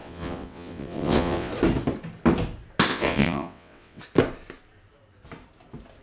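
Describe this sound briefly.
Cardboard trading-card hobby boxes being lifted out of a shipping case and set down in stacks on a table: scraping and sliding cardboard with knocks as each box lands.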